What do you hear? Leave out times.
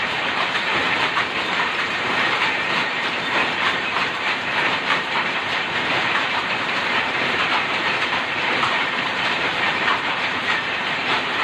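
A weaving shed of power looms, shuttle looms converted to rapier weaving, all running at once: a loud, steady clatter of rapid beats that run together into one dense noise.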